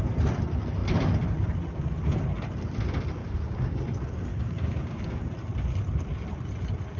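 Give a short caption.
Truck engine and road noise running steadily inside the cab.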